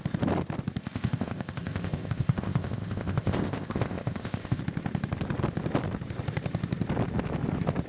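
Boeing CH-47 Chinook tandem-rotor helicopter hovering low, its two rotors beating in a rapid, even chop with a steady high whine over it.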